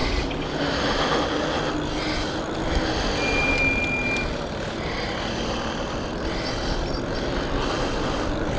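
Custom e-bike riding along a tarmac road: steady rushing wind noise on the microphone mixed with tyre noise. A short, high steady tone sounds about three seconds in and lasts about a second.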